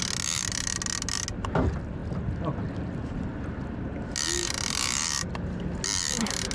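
Fishing reel ratcheting in three bursts of one to two seconds each, line going on or off the reel while a sturgeon is being fought on the rod. A single sharp knock about one and a half seconds in.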